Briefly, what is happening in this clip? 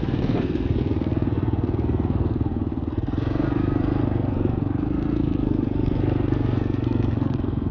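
Four-stroke dirt bike engine running steadily, its revs rising and falling a little.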